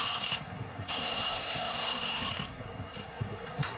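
Carbide detail tool scraping the front face of a spinning wooden toy wheel on a wood lathe, rounding over the raised rim. There are two passes, broken by a short gap about half a second in, and the cutting stops a little under three seconds in. A single sharp click comes near the end.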